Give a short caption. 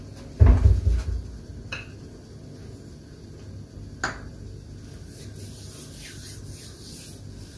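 A few faint clicks and knocks.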